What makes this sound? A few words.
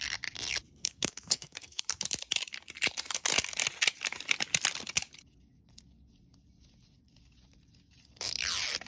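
plastic wrapper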